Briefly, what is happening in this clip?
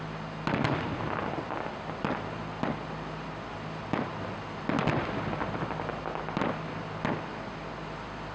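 Aerial fireworks shells bursting in a display: repeated sharp bangs, often several in quick succession, each trailing off in a brief echo, over a steady low hum.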